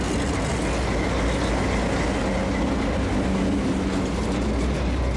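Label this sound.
freight train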